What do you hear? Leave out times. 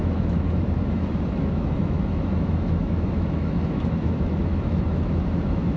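Steady drone of an airliner passenger cabin in flight: engine and airflow noise with a strong low hum.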